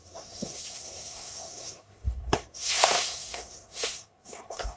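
Granulated sugar poured from a paper bag into a measuring cup with a soft hissing trickle, then tipped from the cup onto cranberries in a pot in a louder rush around the middle.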